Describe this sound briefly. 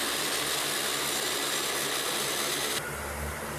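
Lockheed C-130J Super Hercules' Rolls-Royce AE 2100 turboprop engines and six-bladed propellers running on the ground: a loud, steady mix of turbine whine, hiss and low propeller drone.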